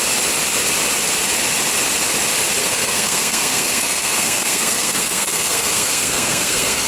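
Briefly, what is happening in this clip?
Heavy tropical rain pouring down steadily, a dense, even hiss that does not let up.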